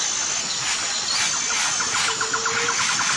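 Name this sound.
nature ambience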